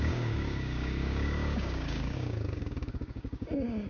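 Motocross bike engine revving up, then dropping back to idle with its separate firing pulses plainly heard.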